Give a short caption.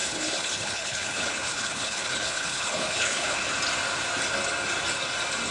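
Thin potato slices sizzling faintly in hot oil at the bottom of a cooking pot, a steady low hiss: the potato crust layer starting to fry.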